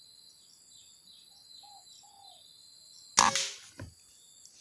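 Air rifle firing a single pellet shot about three and a half seconds in: one sharp crack that rings briefly, followed about half a second later by a fainter click. Before the shot, a steady high insect drone.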